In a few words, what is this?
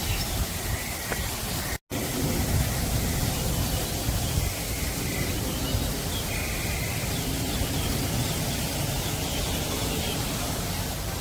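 ambient noise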